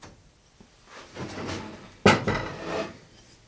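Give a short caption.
Metal clamps and tools clinking and clanking as they are handled and set down on a table saw's steel top, with wooden knocks.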